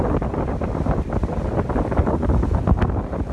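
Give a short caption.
Strong wind buffeting the microphone, with water rushing and splashing along the hulls of a small trimaran sailboat under way in choppy water.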